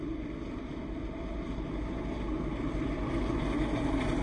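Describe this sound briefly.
Royal Scot, an LMS Royal Scot class 4-6-0 steam locomotive, approaches and passes at speed.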